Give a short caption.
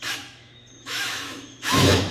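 Cordless drill boring into plywood in three short bursts, the last the longest and loudest, after a couple of light clicks as the bit is set in place.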